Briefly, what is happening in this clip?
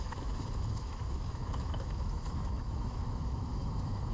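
Wind rushing over the action camera's microphone and mountain-bike tyres rumbling over concrete and dry leaves on a descent, a steady rushing noise with scattered small clicks and knocks from the bike.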